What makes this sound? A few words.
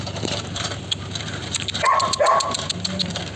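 dog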